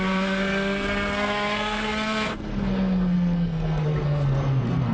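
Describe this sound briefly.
Supercharged 1.6-litre four-cylinder engine of a first-generation MINI Cooper S, heard from inside the cabin while driven hard at high revs. Its note climbs slowly, breaks at gear changes.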